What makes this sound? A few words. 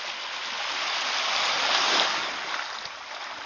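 ocean waves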